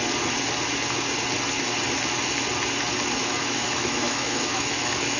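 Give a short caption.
KitchenAid Artisan stand mixer running steadily at an even pitch, its beater churning thick almond cream in the steel bowl.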